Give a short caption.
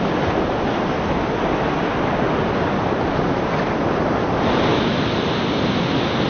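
Whitewater rapids rushing steadily around a canoe as it runs them, with a few short, sharp knocks along the way.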